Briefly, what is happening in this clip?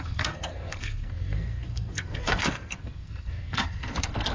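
Irregular metallic clicks and clanks from a camping trailer's steel jack stands being lowered, adjusted and pinned into place.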